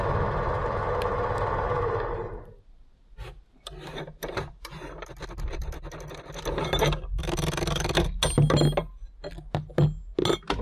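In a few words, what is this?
meat grinder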